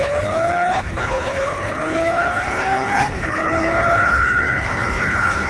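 Lamborghini Aventador's V12 accelerating hard, heard from inside the cabin: the engine note climbs steadily in each gear and drops briefly at three upshifts, about a second in, near the middle and near the end.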